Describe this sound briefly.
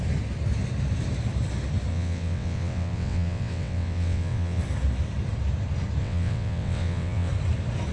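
Loaded Norfolk Southern coal hopper cars rolling past at close range: a steady, heavy rumble with rapid wheel clicks over the rail joints.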